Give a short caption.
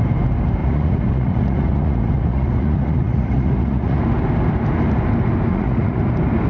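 Steady running noise of an E7 series Shinkansen at speed, heard inside the passenger cabin: a continuous low rumble of wheels, rails and air.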